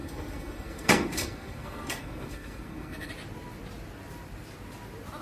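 A short, loud animal cry about a second in that drops in pitch as it fades, followed by a faint click.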